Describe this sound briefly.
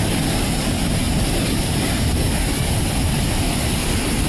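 Steady rushing roar of Basaseachi Falls, a high waterfall plunging into its canyon, mixed with wind buffeting the microphone.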